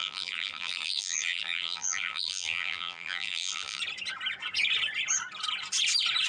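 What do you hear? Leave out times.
A flock of budgerigars chattering, a dense continuous mix of many overlapping chirps and squawks.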